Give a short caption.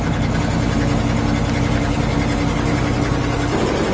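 1979 Dodge pickup's 318 V8 idling steadily on choke just after being started, heard from inside the cab.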